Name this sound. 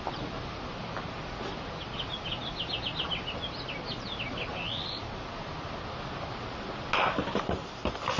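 soda cans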